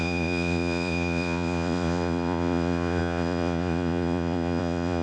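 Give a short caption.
Paris Métro train running.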